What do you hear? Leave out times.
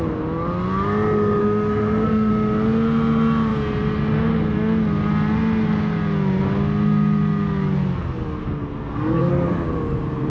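Ski-Doo Summit XP snowmobile's two-stroke engine running under throttle, its pitch rising and falling as the revs change.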